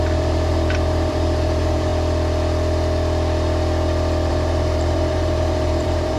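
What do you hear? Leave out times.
Steady, unchanging drone of a running motor, holding one pitch throughout.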